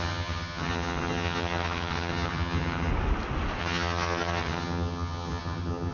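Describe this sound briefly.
Small surf breaking and washing up the beach in rising waves, with wind buffeting the microphone.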